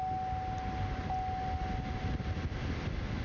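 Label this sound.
truck engine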